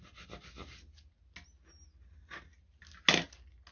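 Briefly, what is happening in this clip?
Plastic scraper rubbed quickly back and forth over a vinyl decal on transfer tape, burnishing it before the backing is peeled.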